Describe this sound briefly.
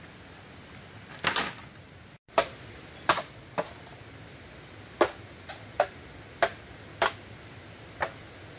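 Machete chopping bamboo.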